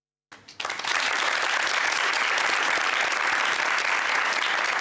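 A brief moment of dead silence, then a studio audience applauding steadily from about half a second in.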